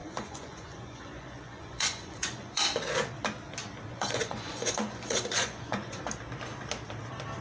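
Metal spoon scraping and clinking against an aluminium cooking pot while stirring fried rice, with a few sharp knocks, the loudest about two and three seconds in.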